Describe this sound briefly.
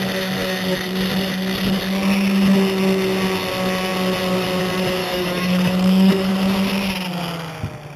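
Black & Decker electric sander running steadily as it sands the edge of a panel.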